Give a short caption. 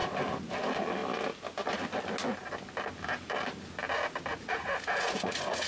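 A balloon pressed and worked by hand onto wet acrylic pouring paint on a canvas: soft, irregular crackling and scraping of the balloon against the paint and the fingers.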